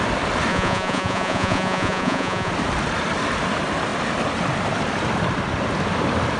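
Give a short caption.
Small sea waves washing over a flat rock shelf and draining back in a continuous wash of surf, swelling louder several times as bigger waves break and spread foam across the rock.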